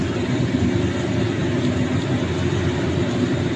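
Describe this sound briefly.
Steady low hiss of a pot of mung bean soup at a rolling boil.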